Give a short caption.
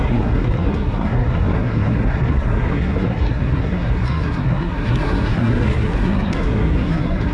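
Wind buffeting the microphone steadily, over water lapping against a small open boat's hull.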